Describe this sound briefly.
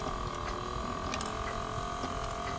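Plastic 3D-printed clock's grasshopper escapement ticking.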